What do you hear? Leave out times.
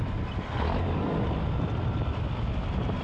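Peterbilt semi-truck's diesel engine running on the move with road noise. Its pitch steps up and down a few times.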